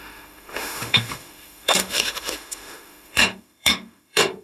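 A hand-held steel tool chipping at decomposing bedrock. First a few soft scrapes and a strike about two seconds in, then three sharp metal-on-rock clinks about half a second apart near the end.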